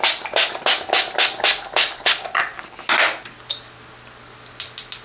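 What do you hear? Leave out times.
Hard objects clinking and clattering, like dishes and cutlery being handled.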